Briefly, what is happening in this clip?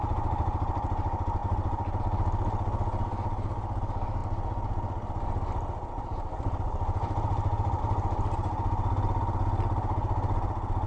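Motorcycle engine running steadily while riding along at low speed, heard from on the bike.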